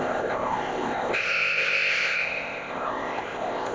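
Gym scoreboard buzzer sounding once, a steady buzz lasting over a second, starting about a second in, over crowd chatter. With the clock at 8:00 in period 4, it marks the end of the break before the fourth quarter.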